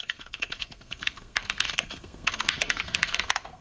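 Typing on a computer keyboard: a quick, irregular run of key clicks that thins out about three and a half seconds in.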